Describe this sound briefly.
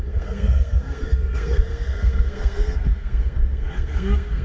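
65cc two-stroke dirt bike engine revving up and down over and over as it rides a rough trail, with heavy low rumble from wind and bumps on the helmet-mounted microphone and rattling knocks from the bike.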